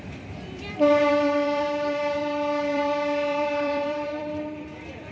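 A locomotive horn sounds one long steady blast of about four seconds, starting abruptly about half a second in, over the rumble of passenger coaches rolling past.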